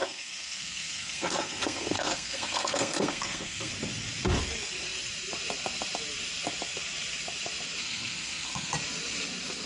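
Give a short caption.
Steady hiss of steam venting from an electric pressure cooker's quick-release valve.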